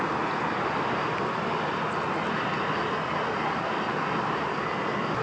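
Steady outdoor background noise of distant vehicles, with a couple of faint clicks near the end.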